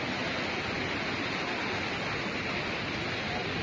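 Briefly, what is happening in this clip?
Godavari river floodwater rushing and churning as it pours into the rice fields, a steady, even rush of water.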